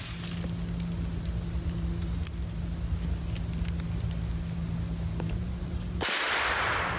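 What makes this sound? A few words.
rifle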